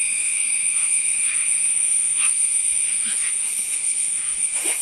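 Night chorus of insects and frogs: two steady high-pitched drones throughout, with short calls scattered every second or so, one sliding down in pitch near the end.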